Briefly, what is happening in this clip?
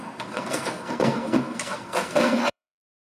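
Irregular knocks and clatter.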